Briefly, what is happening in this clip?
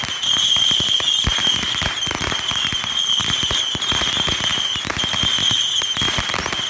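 A barrage of fireworks: rapid, overlapping crackling bangs mixed with a steady high whistle.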